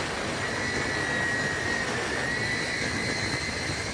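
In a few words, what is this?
circular saw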